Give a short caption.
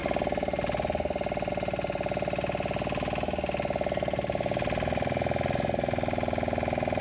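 Engine of a small wooden motorboat running steadily under way, a loud even drone with a fast regular pulse.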